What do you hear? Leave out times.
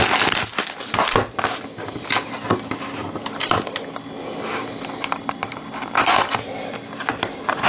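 The packaging of an Upper Deck Trilogy hockey card box being torn open and handled, heard as bouts of crinkling and tearing with sharp clicks in between.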